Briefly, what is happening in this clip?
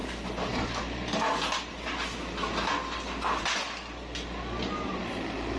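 Yanmar mini excavator's diesel engine running while its bucket tears down a shed's wooden frame and roofing.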